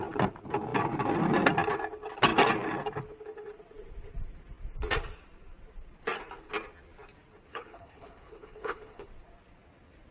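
Toy tow truck rolling down a plastic jump ramp, rumbling for about three seconds, followed by several separate sharp clacks of the toy landing and knocking against hard plastic.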